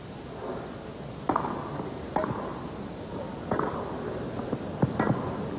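Tennis rally: a racket hitting a tennis ball back and forth, five or six sharp strikes about a second apart, some with a short ringing ping.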